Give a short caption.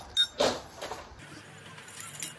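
Metal spoon clinking and scraping in a glass mug of yogurt and cereal flakes.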